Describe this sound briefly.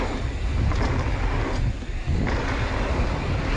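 Wind rumbling over the microphone of a mountain bike riding a flow trail, with the hiss of tyres over dirt and gravel that swells and fades as the trail turns.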